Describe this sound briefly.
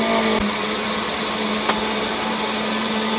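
A steady electrical hum over a faint hiss.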